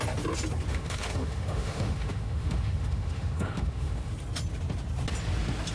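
Low steady rumble of a vehicle heard from inside its cab, with a few faint clicks scattered through.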